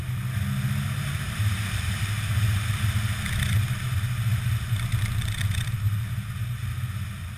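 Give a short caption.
Rallycross car driven hard on a loose dirt course, heard from inside the cabin: a steady, loud engine and road drone whose pitch rises and falls with the throttle.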